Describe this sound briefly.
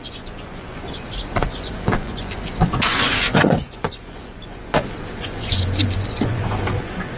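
Scattered clicks, clinks and knocks of hand tools and metal fittings being handled and tightened.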